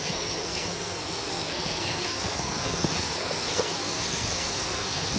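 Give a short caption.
Garden hose spray hissing steadily.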